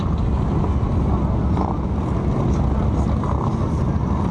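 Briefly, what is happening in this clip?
Cruiser motorcycle engine running at road speed under heavy wind noise on a helmet-mounted microphone.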